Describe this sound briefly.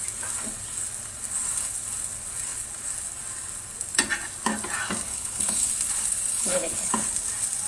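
Cheese omelette frying in oil in a frying pan on a low flame, with a steady sizzle. Now and then the pan gives a short scrape or tap as the omelette is folded.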